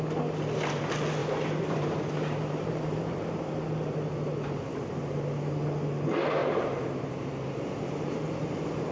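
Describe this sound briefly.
Komatsu PC360LC hydraulic excavator's diesel engine running steadily while it demolishes a brick shop front.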